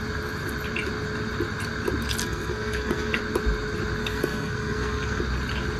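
Plastic takeaway food trays being handled and moved on a table: scattered light clicks and taps, with one soft thump near the middle, over a low steady hum.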